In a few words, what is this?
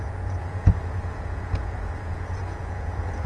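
mouse click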